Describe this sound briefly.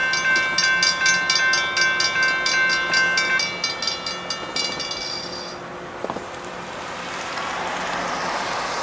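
Railroad grade-crossing warning bell ringing rapidly.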